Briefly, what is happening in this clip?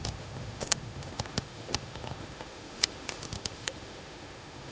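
Scattered sharp clicks and taps.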